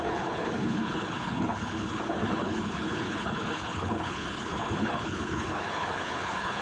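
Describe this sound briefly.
Electric train running steadily along the track, heard from the front cab.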